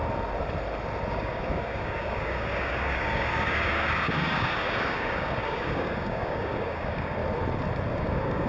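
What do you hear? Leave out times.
Wind buffeting the microphone of a bike-mounted camera while riding, over steady road noise.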